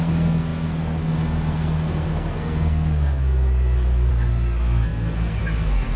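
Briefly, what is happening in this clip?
A rigid inflatable boat's engine running under way, with wind on the microphone and the rush of water along the hull.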